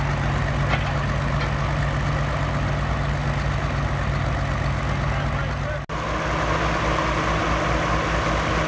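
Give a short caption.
Caterpillar D6B crawler dozer's diesel engine running steadily under load as the machine climbs onto a lowboy trailer.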